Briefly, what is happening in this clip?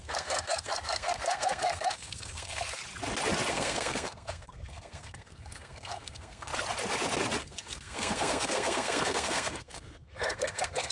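Muddy water splashing and sloshing in irregular bursts as a toy rifle is rinsed in a plastic basket.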